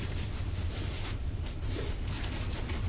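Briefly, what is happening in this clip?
Cab of a PKP EP07 electric locomotive running at speed: a loud, steady rumble of wheels on rails and running gear.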